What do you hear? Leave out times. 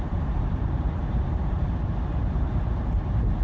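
Steady drone of a semi-truck tractor running bobtail, with no trailer, at highway speed, heard from inside the cab: diesel engine and road noise, heaviest in the low end.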